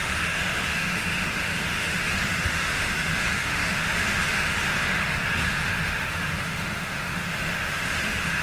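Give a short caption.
Steady rushing wind noise from the airflow past a paraglider in flight, buffeting the camera microphone with a dense low rumble and a hiss that swells and eases slowly.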